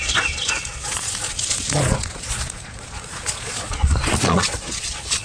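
A dog making short sounds, with louder ones about two seconds and four and a half seconds in.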